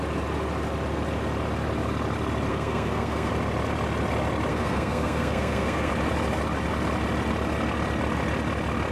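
Diesel engine of a large container-carrying cargo boat running steadily as the boat passes close by, a deep drone with a fast even thudding beat that swells a little midway. The filmer guesses the boat has two engines.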